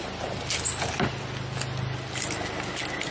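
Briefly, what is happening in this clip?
A knife slicing the kernels off a cooked ear of corn on a wooden cutting board: soft crunching cuts with scattered sharp taps.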